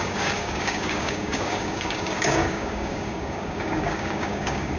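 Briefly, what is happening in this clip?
Latch and door of a CNC machine's steel electrical cabinet being worked open.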